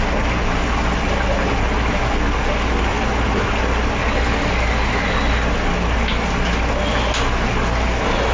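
Taro leaves in coconut milk simmering in a wok: a steady, even simmering hiss, with two short clicks near the end.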